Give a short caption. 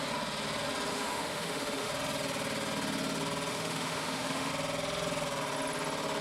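Power drill with a hole saw cutting into a fiberglass boat gunwale, the motor running steadily under load.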